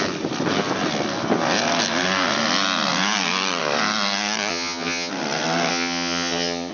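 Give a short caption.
Several small-bore motocross bikes racing, their engines revving up and falling away in pitch as they accelerate and back off over the jumps.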